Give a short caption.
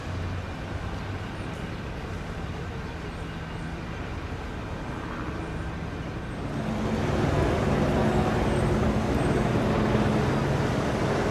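Steady outdoor traffic noise.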